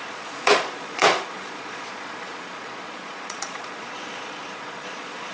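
Two sharp clicks about half a second apart, each with a short tail, from a computer being operated by hand. Near three and a half seconds in comes a faint double tick.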